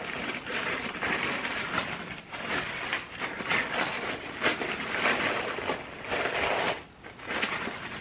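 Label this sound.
tissue paper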